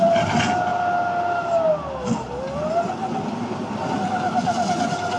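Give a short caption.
TAGRM M3000 crawler windrow compost turner (130 hp) running as it works through a compost windrow: a steady mechanical whine over the churning of the rotor through the material.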